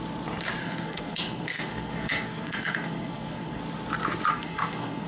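Muscovy duck egg being pried open by hand: a scatter of small cracks and crackles as the shell and its tough inner membrane break apart, in two clusters about a second and about four seconds in.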